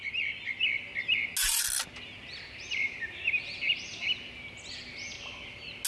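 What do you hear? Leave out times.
Many small birds chirping continuously.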